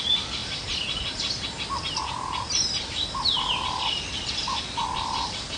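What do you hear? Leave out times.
Birds calling and chirping in the bush.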